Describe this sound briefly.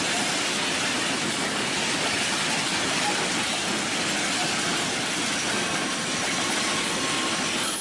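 Freight train of open wagons rolling past at speed, steel wheels clattering over rail joints.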